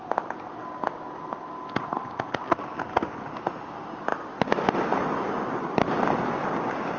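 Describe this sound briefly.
Aerial fireworks display heard from about a quarter mile away: many sharp bangs of shells bursting, with crackling, coming in waves that swell and fade several times.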